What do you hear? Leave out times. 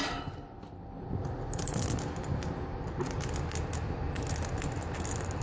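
Light irregular clicking and rattling of paper-pellet cat litter as a kitten moves and digs about in its litter box.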